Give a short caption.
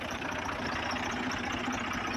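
Fiat 500 Special tractor's diesel engine running steadily, heard close to the engine.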